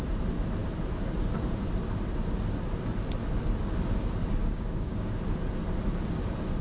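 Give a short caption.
Steady rumble of a car driving: road and engine noise, heavy in the low end and unchanging throughout.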